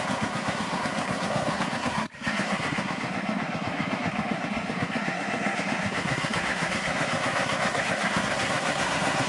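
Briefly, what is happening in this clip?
Diesel engine running steadily at a constant speed with an even, rapid beat, driving the pump that jets water down the borehole for well drilling.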